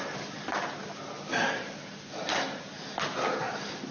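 Heavy, effortful breathing of men working through kettlebell Turkish get-ups: a few loud exhales about a second apart. Two sharp knocks come through, one just under a second in and one a little past three seconds.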